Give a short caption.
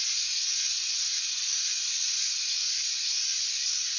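Wind-up toy's clockwork motor.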